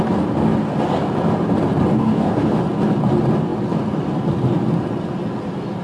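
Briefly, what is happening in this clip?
Steady low rumble of a car driving at road speed, tyre and engine noise heard from inside the cabin.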